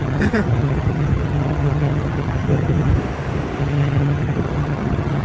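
Low, steady rumble of a heavy vehicle's engine, which eases off about two and a half seconds in.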